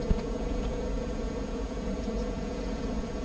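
Steady electrical hum and buzz of the broadcast audio line, with no speech. It steps up in level a little past two and a half seconds in.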